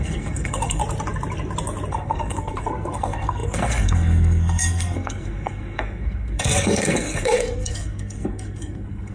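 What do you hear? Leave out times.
Clinks and taps of a drink can, a glass bottle and a wine glass being handled on a countertop, with a little liquid sound.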